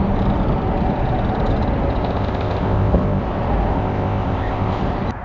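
Steady rush of road traffic on the highway bridge, cut off briefly by a short dropout near the start and falling in level about five seconds in.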